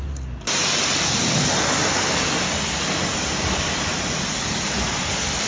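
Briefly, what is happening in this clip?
A wheel brush and wash mitt scrub a soapy alloy wheel in repeated rubbing strokes.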